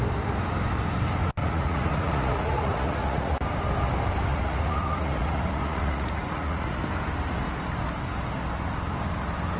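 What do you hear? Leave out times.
1994 Cadillac Fleetwood Brougham's 5.7-litre V8 idling steadily, heard from outside the car, with a steady hiss over a low rumble.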